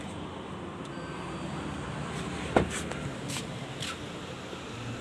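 Steady low rumble and hiss of outdoor background noise, broken by a few sharp clicks, the loudest about three seconds in.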